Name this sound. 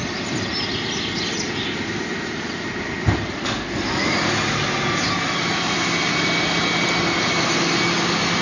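garbage truck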